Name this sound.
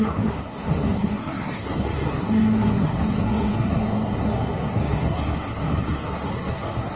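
excavator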